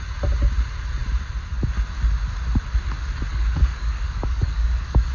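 About ten soft, irregular knocks and thumps over a steady low rumble and a faint hiss.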